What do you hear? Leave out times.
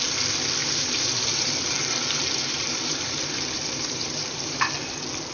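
Hot desi-ghee tadka poured from a ladle onto a bowl of dal, sizzling.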